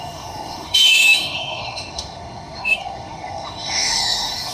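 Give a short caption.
Road traffic going past.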